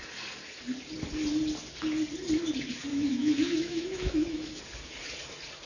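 A Pomeranian dog whining in a low, wavering, drawn-out whine, broken into a few stretches, for about four seconds from half a second in. It is a dog's plaintive whine as someone it knows leaves the house.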